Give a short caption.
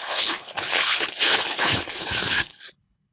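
Wide masking tape being handled and peeled off its roll. Light clicks and taps.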